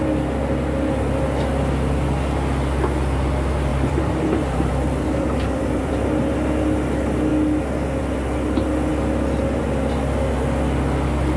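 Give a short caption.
SANY crawler excavator's diesel engine running steadily under working load while the machine digs, a constant drone with a strong low hum.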